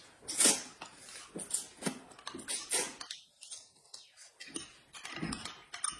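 Eating at a table: irregular short smacks and crunches of chewing, with clinks of utensils on dishes.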